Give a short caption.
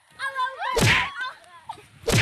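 Three loud, sharp whacks during a play fight.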